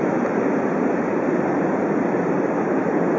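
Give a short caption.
Freight train of tank wagons rolling past.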